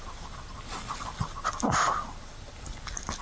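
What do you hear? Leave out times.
A Shih Tzu gnawing on a bully stick.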